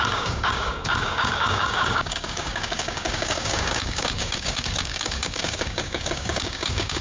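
Airsoft guns firing: sharp, irregular clicks and snaps of shots, coming thicker and faster from about halfway through, over a steady low rumble of handling noise.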